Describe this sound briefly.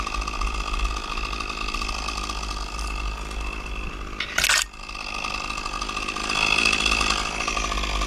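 Stihl top-handle chainsaw idling steadily.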